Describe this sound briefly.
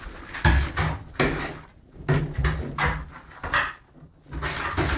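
A beagle scuffling and bumping about excitedly on the floor.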